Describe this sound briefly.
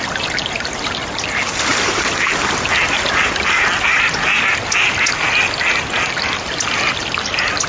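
Mallards quacking in several runs of rapid calls, over a steady rush of water.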